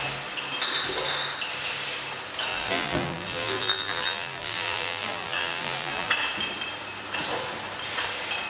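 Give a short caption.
Glass wine bottles clinking and knocking against each other on a bottling line, irregular and frequent, over the steady hum of the machinery.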